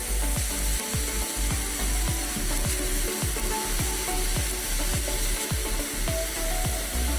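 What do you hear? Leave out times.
Ground-beef kofta kebabs sizzling on a hot ridged grill plate: a steady, dense crackle of fat and meat juices frying.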